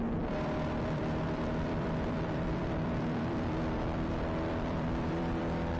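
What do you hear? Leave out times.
Engine of a small open-wheel race car heard from its own cockpit under wind noise, running hard at racing speed.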